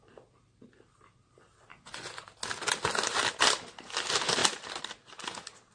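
Paper food sleeve crinkling and rustling loudly as it is handled, starting about one and a half seconds in.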